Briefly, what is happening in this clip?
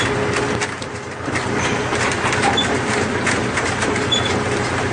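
Tractor engine running steadily while the wooden hay-ride wagon it pulls rattles, with many small clicks and knocks over the engine's constant low hum.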